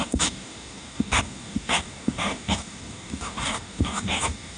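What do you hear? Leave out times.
Pencil writing on paper by hand: a run of short, faint scratching strokes with a few sharper taps of the lead as letters are formed.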